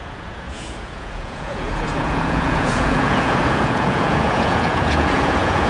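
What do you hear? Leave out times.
Toyota LandCruiser 200 Series V8 engine working hard up a rock climb in low range with traction control off, with a few sharp knocks.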